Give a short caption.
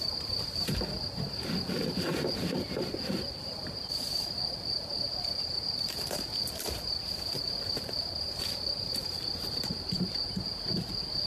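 A steady, high-pitched insect trill runs throughout. Over it come scattered knocks, thuds and shuffles.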